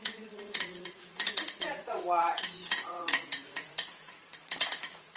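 Screwdriver turning screws into a PC liquid cooler's radiator: irregular sharp metallic clicks and scrapes.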